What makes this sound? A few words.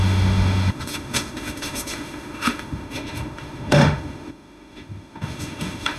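cabinet wiping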